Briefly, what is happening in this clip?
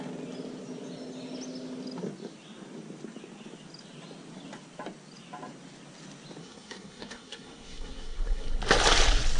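Knocks and clatter of gear being handled in a metal fishing boat.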